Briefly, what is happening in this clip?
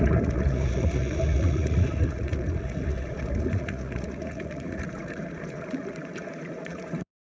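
Scuba diver's regulator breathing heard underwater, muffled through a GoPro housing.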